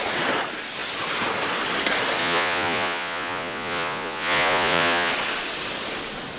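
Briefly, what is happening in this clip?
Ocean surf.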